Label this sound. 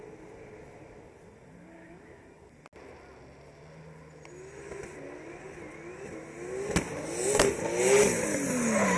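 drift car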